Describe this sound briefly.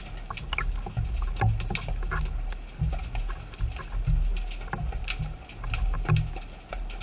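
Underwater sound through a camera housing just below the sea surface: irregular low sloshing and rumbling of moving water, with many scattered sharp clicks and crackles.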